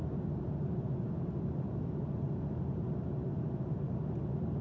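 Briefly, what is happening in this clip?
Steady roar of a Boeing 787-9 in flight, its GEnx-1B engine and airflow noise heard inside the economy cabin from a window seat behind the wing. The noise is deep and even, with no change in level.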